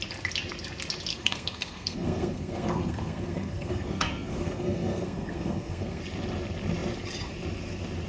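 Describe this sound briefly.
Stuffed bread pakoras deep-frying in hot oil in a wok.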